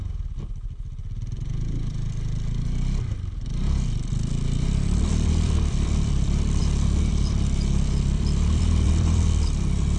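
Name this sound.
motorcycle engine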